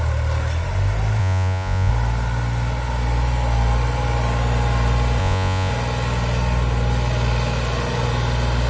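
A 55 hp New Holland tractor's diesel engine running steadily, a constant low drone, as it pulls a 15-tine cultivator through the soil.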